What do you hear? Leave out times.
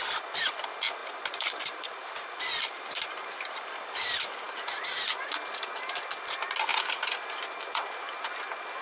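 Plywood boards being handled and fitted into a plywood frame: irregular knocks and clicks of wood on wood, with rubbing and scraping between them.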